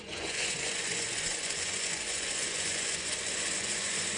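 Countertop blender with a glass jar starting up and then running at a steady speed, blending soaked walnuts and water into walnut milk.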